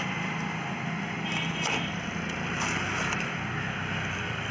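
Cardboard phone packaging being handled and worked open by hand, with a sharp snap about two seconds in and another near the end, over a steady background rumble.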